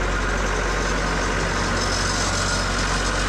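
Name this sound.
skid steer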